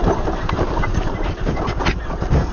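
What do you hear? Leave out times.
Scooter riding down a rough dirt trail, its engine running under a steady low rumble, with frequent knocks and rattles as it goes over bumps and ruts.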